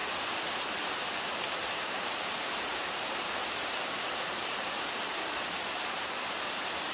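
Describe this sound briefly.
Heavy monsoon rain pouring steadily, with water streaming off the roof edge and splashing onto wet ground.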